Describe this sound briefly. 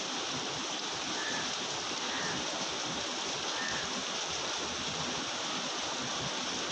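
Heavy monsoon rain pouring steadily, a dense even hiss with no let-up.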